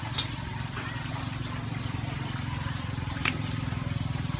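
A motor running steadily with a low, rapidly pulsing hum, with a few light clicks and one sharper click about three and a half seconds in.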